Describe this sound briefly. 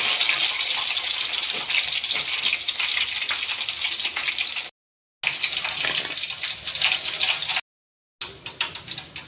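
Battered ridge-gourd fritters deep-frying in a wok of hot oil: a loud, steady sizzle, cut by a few brief silent gaps.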